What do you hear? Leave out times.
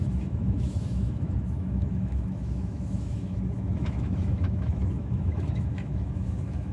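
Truck engine droning steadily, heard inside the cab while cruising on the highway, with a few short clicks from the cab scattered through.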